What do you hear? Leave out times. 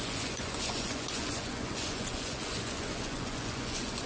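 Food sizzling in a pan over a campfire, with the wood fire crackling.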